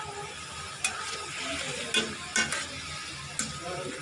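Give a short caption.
Methi bhaji (fenugreek fritters) deep-frying in hot oil in a kadhai, a steady sizzle, with sharp clicks now and then as a wire-mesh skimmer knocks against the pan.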